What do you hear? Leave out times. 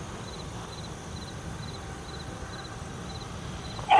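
Crickets chirping in a steady, evenly repeating pattern over a faint low rumble.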